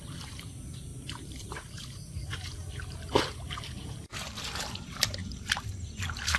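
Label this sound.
water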